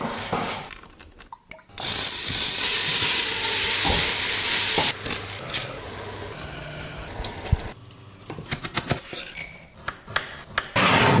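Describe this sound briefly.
Close-up kitchen food-prep sounds: knocks and clinks of ingredients dropping into a glass bowl and of knife work.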